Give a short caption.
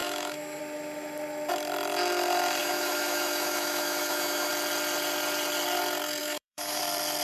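Sherline milling machine's spindle running with an end mill skimming the face of a 4140 pre-hard steel block: a steady motor whine over the hiss of cutting.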